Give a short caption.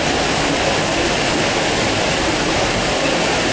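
Water pouring over a small stone weir and splashing into the pool below: a steady rushing of falling water that does not change.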